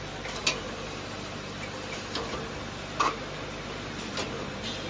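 Multi-nozzle liquid filling machine running with a steady mechanical hum, broken by a few sharp, irregular clicks and clacks from its mechanism and the bottles. The loudest click comes a little before three seconds in.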